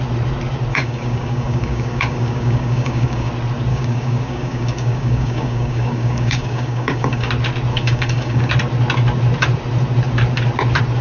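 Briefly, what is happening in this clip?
Small, irregular clicks and scrapes of a thin pick working along the edge of a phone's display frame, cleaning a water-damaged Vivo Y91, over a steady low hum.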